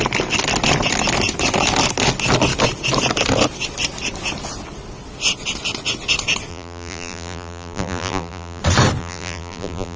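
A beehive being opened and handled: dense crinkling and scraping for the first few seconds, then scattered scrapes and a single thump about nine seconds in, with bees buzzing faintly.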